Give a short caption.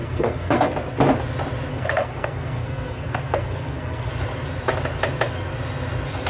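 Oil heating in a deep metal frying pan on a gas stove.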